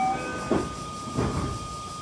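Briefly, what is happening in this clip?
JR West 227 series electric train running, a low rumble under a steady whine.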